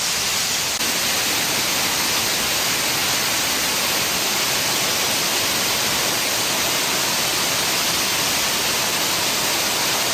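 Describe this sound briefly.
Steady rush of water pouring over the cascades of a waterfall.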